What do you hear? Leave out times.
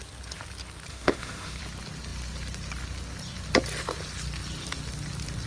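Wooden spatula scraping and knocking against a steel wok as stir-fried chicken with ginger is turned and scooped out, with frying sizzle underneath; the knocks come irregularly.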